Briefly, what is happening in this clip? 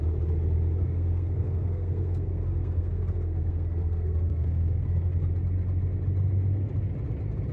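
Moving car's engine and road noise heard inside the cabin.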